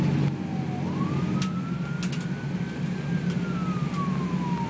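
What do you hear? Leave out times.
Fire engine's siren wailing, rising and falling slowly in about two full cycles. It is heard from inside the Ferrara fire engine's cab over the steady low drone of the engine and road noise.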